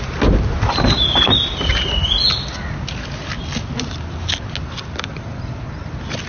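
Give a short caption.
Handling noise around a Mahindra KUV100 NXT's open door and seat.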